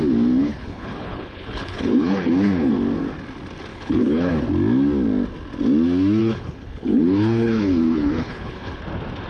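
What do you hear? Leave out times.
Husqvarna TE 300 two-stroke enduro motorcycle engine being ridden hard. It revs up and eases off over and over.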